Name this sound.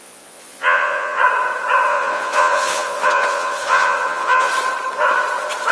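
dog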